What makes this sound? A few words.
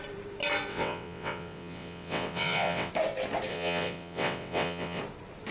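spoon stirring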